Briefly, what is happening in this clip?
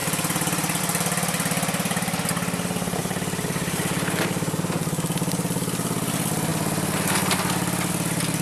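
Simplicity 4208 riding lawn tractor's engine running steadily as the tractor is driven along, its pitch wavering slightly.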